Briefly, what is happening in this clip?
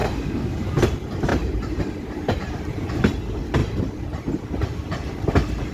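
Wheels of a moving passenger train clattering over rail joints and points, heard from the open door of a coach, with a rapid run of sharp clicks over a low rumble.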